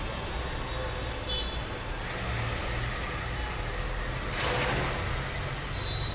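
Steady low background rumble with a short burst of hiss about four and a half seconds in.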